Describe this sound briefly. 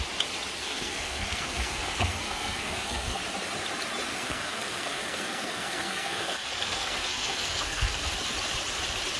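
Shallow rocky mountain stream running and trickling over stones, a steady rush of water.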